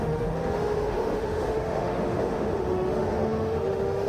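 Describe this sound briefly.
1996 Acura NSX's stock 3.0-litre V6 under hard acceleration on track, heard from inside the cabin. Its pitch climbs in long glides and drops back between them as it works through the gears, over steady road and wind noise.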